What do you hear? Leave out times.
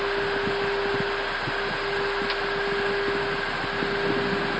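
Steady cockpit noise of an Airbus A320 on final approach with its landing gear down: an even rush of airflow with a steady hum and a fainter, higher steady tone.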